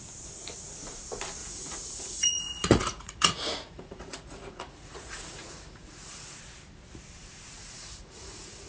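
Handling noise and clothing rustle as a person leans in close to the recording phone: rubbing and scraping, then a cluster of clicks and knocks about two and a half seconds in, just after a brief high tone. Faint rustling follows.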